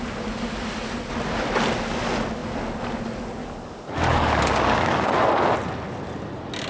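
Ocean surf breaking on a beach: a steady wash of waves, with one louder wave surging in a little past halfway before it settles back.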